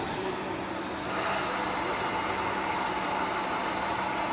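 A large CNC bed-type milling machine running, its axis drives making a steady whine over a low hum as the head and column move. It gets louder about a second in.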